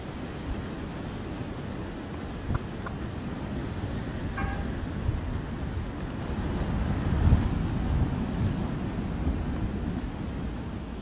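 Outdoor ambience with a steady wind rush on the microphone, and a few brief high bird chirps about six and a half seconds in.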